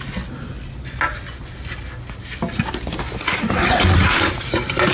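Handling of a small wooden rocking chair as it is turned over and moved: a single light knock about a second in, then rising scraping and rustling with a couple of clicks near the end.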